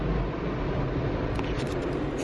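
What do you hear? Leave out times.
Automatic car wash blower dryers running loud and steady with a low hum, heard from inside the car.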